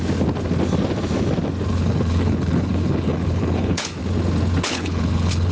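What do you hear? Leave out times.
A vehicle's engine running steadily with a low hum, with several gunshots over it.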